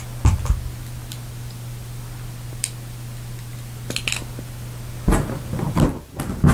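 Handling noise: a few light clicks over a faint steady hum, then several loud knocks near the end as a camera lying face down is picked up and moved.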